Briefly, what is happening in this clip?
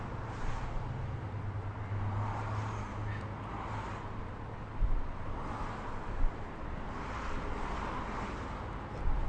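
Outdoor traffic and wind noise.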